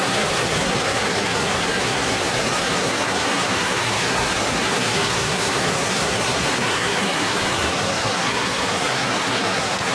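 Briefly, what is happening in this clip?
Steady rush of breaking ocean surf, an even hiss with no separate wave crashes standing out.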